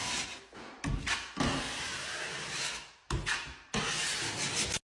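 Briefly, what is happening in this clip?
Drywall taping tools working on walls and ceiling joints: an automatic taper running paper tape along a joint and a blade cutting across tape. The result is rubbing and scraping with a wavering whir, in several separate stretches broken by abrupt cuts.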